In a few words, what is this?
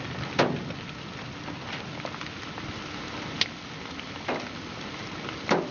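wind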